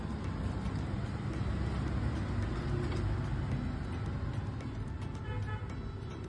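Steady road traffic rumble, with a vehicle horn tooting briefly about five and a half seconds in.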